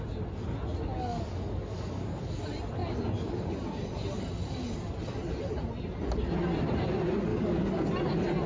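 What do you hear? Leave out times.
Electric commuter train running along the track, heard from inside the front of the train.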